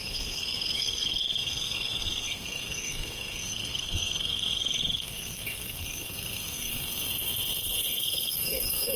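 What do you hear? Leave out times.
Night-time woodland chorus of calling insects or frogs.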